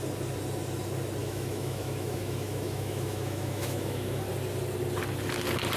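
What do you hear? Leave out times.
Steady low hum of a large aquarium's pumps and aeration, with water bubbling.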